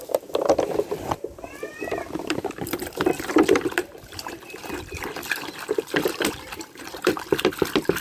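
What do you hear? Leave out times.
Water poured from a plastic drinking-water bottle into a plastic bowl.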